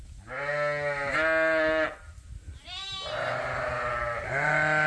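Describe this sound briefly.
Ewes and lambs bleating in a barn pen, many overlapping calls one after another, each with a wavering quaver, broken only by a few short lulls.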